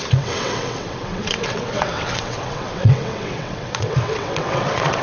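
Handling noises of a smartphone being picked up and a micro-USB charging cable plugged into it: scattered soft clicks and knocks, the loudest a knock about three seconds in.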